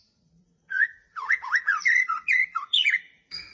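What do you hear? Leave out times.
White-rumped shama singing loud, fast phrases of rapidly repeated notes, broken by short pauses.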